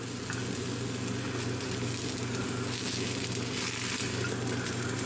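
Eggplant slices sizzling gently in oil in a frying pan on low heat, with a few light scrapes and taps of plastic spatulas as the slices are turned. A steady low hum runs underneath.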